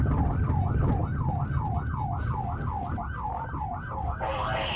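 Police car siren in a fast yelp, its pitch rising and falling about two and a half times a second, over the patrol car's engine and road rumble. A short, harsher blast joins the siren near the end.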